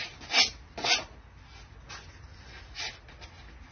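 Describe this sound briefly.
Hand sanding of a wooden board with a sanding block.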